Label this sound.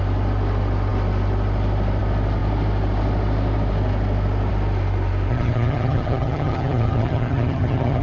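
tractor engine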